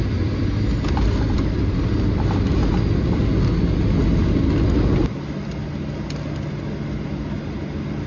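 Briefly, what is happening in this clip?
Steady low rumble from inside a moving vehicle.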